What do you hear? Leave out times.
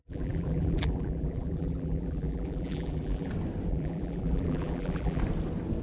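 Wind buffeting the microphone: a loud, deep rumble that swells and eases in gusts.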